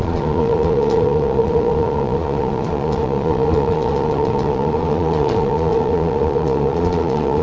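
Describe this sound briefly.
Heuliez GX127 diesel midibus heard from on board while cruising at road speed: a steady rumble of engine and tyres with a high driveline whine that wavers slightly in pitch.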